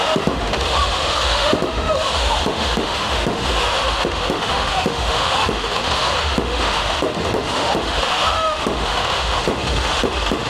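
Aerial fireworks going off in a rapid, irregular run of bangs and pops, several a second.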